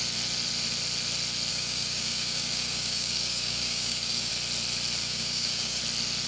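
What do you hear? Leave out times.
A Lego V6 engine model running, giving a continuous engine-like hum.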